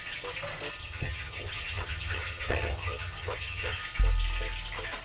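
Pot of chicken soto broth boiling on a gas stove, a steady bubbling hiss. A low hum swells about every three seconds, and short tones repeat faintly throughout.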